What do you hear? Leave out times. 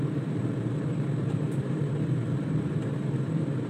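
A metal ladle clinking against a stainless steel soup pot while stirring, over a steady low hum.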